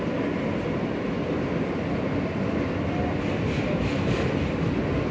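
R143 subway car running, heard from inside the car: a steady rumble of wheels on rail, with a faint rising whine about halfway through and a few clicks in the second half.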